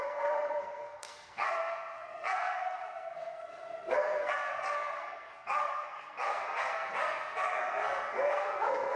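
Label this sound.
dog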